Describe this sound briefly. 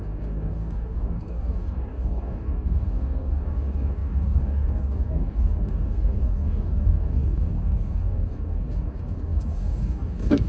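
Steady low rumble of a car driving slowly on a snow-covered road, heard from inside the cabin.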